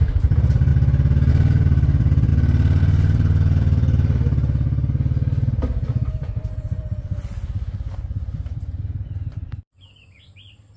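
Small step-through motorcycle engine starting and running, then pulling away and fading as it rides off. It cuts off abruptly about nine and a half seconds in, leaving faint bird chirps.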